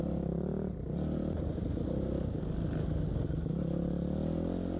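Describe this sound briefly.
Enduro dirt bike engine running under constantly changing throttle as it is ridden off-road, pitch rising and falling.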